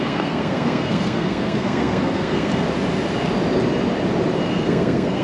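City street ambience: a steady rumble of traffic, with faint short high beeps recurring every second or so.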